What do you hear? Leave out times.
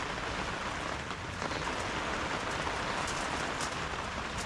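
Steady rain falling.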